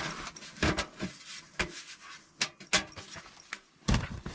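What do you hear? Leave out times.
Irregular knocks, clunks and cracks of firewood and the wood stove's metal parts being handled.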